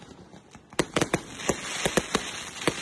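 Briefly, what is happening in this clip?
Nephilim 200-shot firework cake firing shell after shell.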